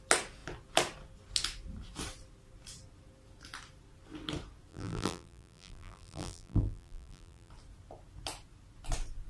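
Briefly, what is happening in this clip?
Toy cars cracking and snapping under a high-heeled shoe: irregular sharp cracks and clicks, with a few dull thumps as the heel presses down.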